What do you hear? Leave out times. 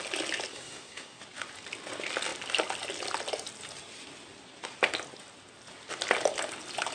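Soft, chalky white cement chunks crumbled and crushed by hand over a clay pot.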